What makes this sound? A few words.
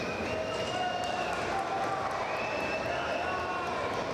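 horse hooves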